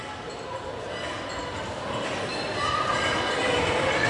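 Steady low rumble of a large gym's background noise, growing slightly louder, with faint indistinct voices in it.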